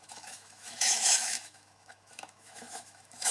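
Ribbon pulled through punched holes in a cardstock box with a threading needle: a loud swishing rustle about a second in and another at the very end, with small clicks and soft rustles of card between.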